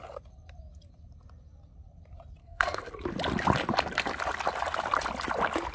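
Water splashing and sloshing as a hand swishes a muddy plastic toy train back and forth in shallow water to wash it, starting suddenly about three seconds in. Before that there are only a few faint clicks.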